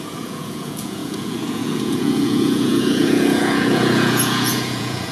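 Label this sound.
vehicle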